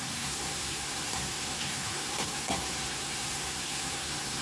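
Hot oil sizzling steadily as small folded pastry-dough pieces deep-fry in a pan, with a few sharp clicks in the first half.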